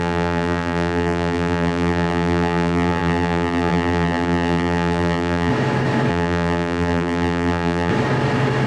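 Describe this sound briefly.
Portable air conditioner running in cooling mode with its fan at maximum speed: a steady rush of air over a constant low hum, with a couple of steady mid-pitched tones, unchanging throughout.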